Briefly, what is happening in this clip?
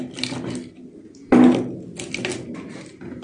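Screwdriver tip scraping and pressing a sandpaper strip into the groove of a wooden sanding drum.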